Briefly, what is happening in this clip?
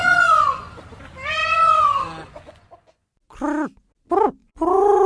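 Peafowl calling.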